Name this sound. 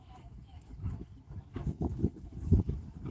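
horse hooves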